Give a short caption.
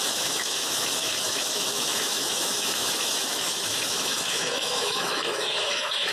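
Heavy rain falling steadily, an even hiss of drops on tree leaves and a wet paved yard.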